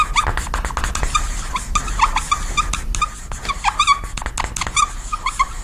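Marker pen squeaking and tapping on a whiteboard: short squeaky strokes mixed with quick taps, getting quieter a little past halfway.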